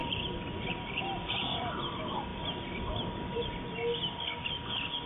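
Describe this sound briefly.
Wild birds calling at dusk: a dense run of short, high chirps with scattered lower calls, over a faint steady whine, heard through a surveillance camera's thin-sounding microphone.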